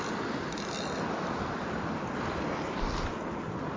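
Ocean surf washing against a rock platform, with wind buffeting the microphone. There is a single low thump a little over three seconds in.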